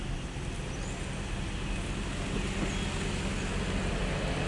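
Steady low motor hum, like an engine running, slowly getting louder, with a couple of faint short high chirps.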